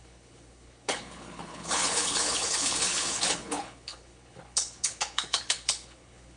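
Water running from a small gooseneck drinking-water faucet at a kitchen sink, drunk straight from the spout. It starts about half a second in and runs heavier for a couple of seconds. Near the end comes a quick series of short clicks.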